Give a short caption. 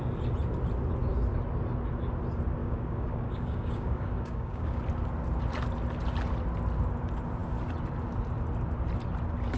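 Steady low rumble with a constant low hum in the background, broken by a few brief splashes as a hooked carp thrashes at the surface.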